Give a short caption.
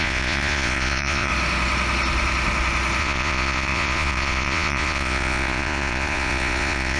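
John Deere 4450 tractor's six-cylinder diesel running steadily, driving a bale processor as it works a round bale.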